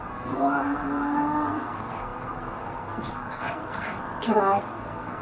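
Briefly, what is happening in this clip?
A woman's voice humming two long, steady notes.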